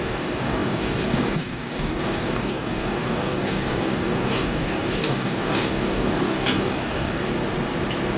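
Metal forks clinking and scraping against dinner plates while food is cut and eaten: scattered sharp clinks, two louder ones about one and a half and two and a half seconds in, over a steady low hum.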